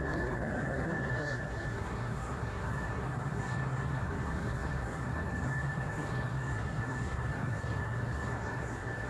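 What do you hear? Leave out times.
Outdoor ambience.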